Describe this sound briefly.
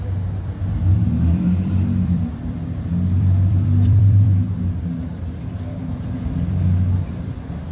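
Street traffic.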